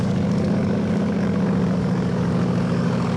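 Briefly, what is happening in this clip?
PZL-104 Wilga tow plane's nine-cylinder radial engine running on the ground at low revs with the propeller turning.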